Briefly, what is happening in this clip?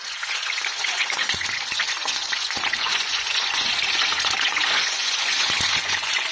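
Whole sea fish frying in hot oil in a pan.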